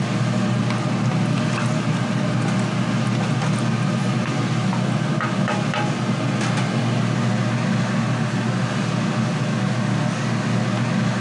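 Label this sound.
machine hum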